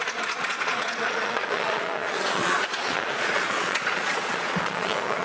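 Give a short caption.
Ice hockey play: skate blades scraping the ice amid many short clacks of sticks and puck.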